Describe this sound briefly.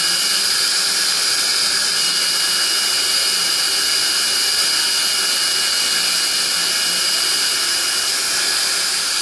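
Steady rushing hiss of dental suction drawing off the plume while a diode laser cuts gum tissue, with a thin high steady tone that comes and goes.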